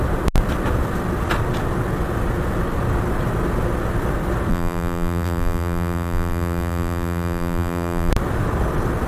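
Steady low rumble of a ship's engines and machinery, with a much louder burst of noise near the end.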